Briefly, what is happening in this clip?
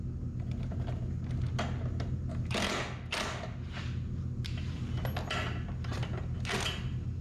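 Cordless impact wrench hammering on the bolts of a Rayco RG50 stump grinder's cutter-shaft pillar bearing, in repeated short bursts.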